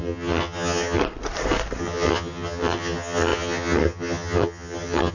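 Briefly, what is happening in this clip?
Crushed ice being bitten and chewed.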